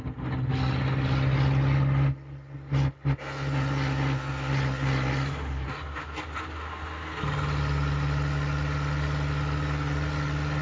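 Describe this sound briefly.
The engine of the vehicle being ridden, running steadily under way on a winding road, heard from on board.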